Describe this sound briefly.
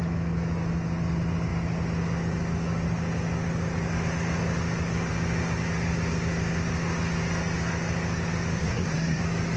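Car ferry's diesel engines running steadily with a strong, even low hum, under a rush of wind and water.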